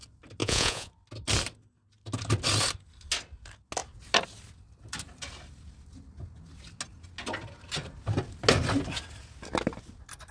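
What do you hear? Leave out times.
Metal parts and fasteners being handled under an upturned top-load washer: irregular clicks, knocks and short scrapes as the cover over the transmission is worked loose and lifted off.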